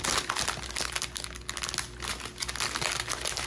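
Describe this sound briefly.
Clear plastic bag of small diamond painting drill packets crinkling as it is handled and turned over, in irregular crackles.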